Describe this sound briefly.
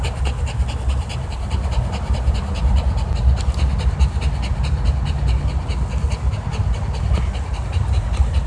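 A pit bull-type dog panting fast and steadily with its mouth open, over a low rumble.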